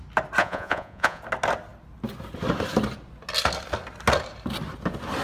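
Hard plastic pieces of a Trixie Activity Poker Box dog puzzle clicking and clacking as they are handled and set onto their tray, a string of sharp knocks. About two seconds in, this gives way to crinkling and rustling of torn gift wrapping paper as a beagle puppy noses through it, with a few more clicks.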